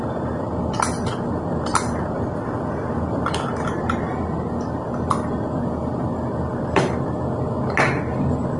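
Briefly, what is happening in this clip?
Sharp plastic and metal clicks from a die-cast First Gear model front-load garbage truck being handled, its moving parts worked by hand.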